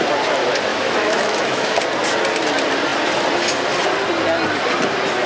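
Steady babble of many people talking at once, their voices overlapping so that no single speaker stands out.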